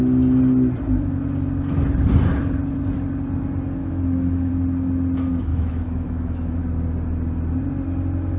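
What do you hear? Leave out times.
Bus engine and gearbox heard from inside the passenger saloon while the bus drives: the engine note climbs and drops back at several gear changes.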